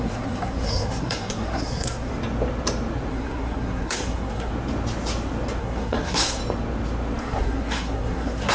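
Metal clicks and clinks of a wrench and socket working the cylinder head bolts loose on a 2.4 MultiAir engine, with a few sharper knocks scattered through, over a steady low hum.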